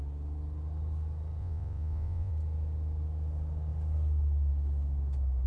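John Deere Gator 825i utility vehicle's three-cylinder gasoline engine running with the Boss V snowplow on the front, a low steady drone heard from the cab. The pitch sinks slightly at first, and the drone gets a little louder about three and a half seconds in.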